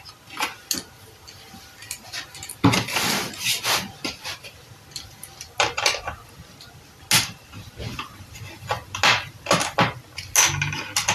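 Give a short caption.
Small screwdriver working on the screws of a flatbed scanner's circuit board, with plastic parts being handled.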